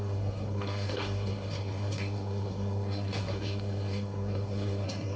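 A few light knocks and scrapes as a ceramic plate and a silicone spatula touch a stainless steel mixing bowl while softened butter is scraped in. The sharpest knock comes just after the start, over a steady low hum.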